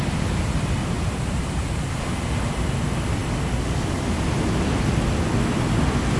Waterfront Park, Beach at night, The sound of aircraft flying
Zoom H2n MS + XY
Taitung County, Taiwan